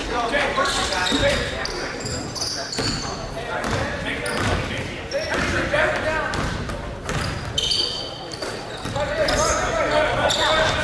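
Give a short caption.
Basketball game in a large gym: the ball bouncing on the hardwood court in repeated knocks, with voices of players and spectators calling out throughout and a few brief high squeaks.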